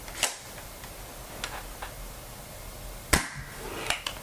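A handful of scattered sharp clicks and knocks from hands handling the laptop close to its built-in microphone, the loudest a little past three seconds in, over a steady low hiss.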